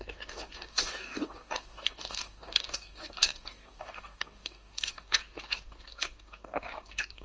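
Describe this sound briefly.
A person eating soup dumplings, close-miked: biting into the soft dumplings and chewing, with many short, irregular wet mouth clicks and smacks.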